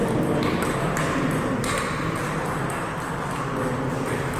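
Table tennis ball being struck by paddles and bouncing on the table in a rally: a few sharp clicks at uneven spacing, the loudest near the end.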